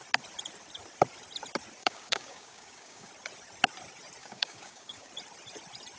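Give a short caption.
Rain falling on a treetop nest.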